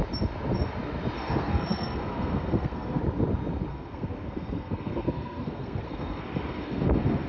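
Boeing 767-300ER airliner rolling out down the runway after touchdown, its jet engines and wheels making a steady low rumble broken by irregular low thumps, one stronger thump about six and a half seconds in.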